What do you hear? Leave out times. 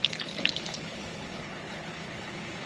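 Grey water draining from a caravan's outlet pipe, a thin stream splashing onto the ground.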